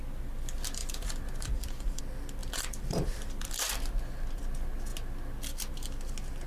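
Bowman Chrome foil card pack being torn open and its wrapper crinkled, with a few short rips about halfway through. Light rustles and clicks come from the cards being slid out and handled.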